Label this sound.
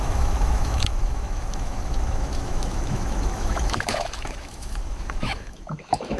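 water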